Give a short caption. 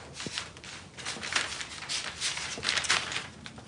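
Paper spread on the floor crinkling and rustling in irregular bursts under the paws of a small dog and her puppies as they scuffle about.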